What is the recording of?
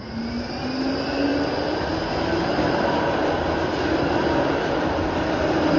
Soundscapes > Urban
Tram passing Recording 36
Rail, Train, Tram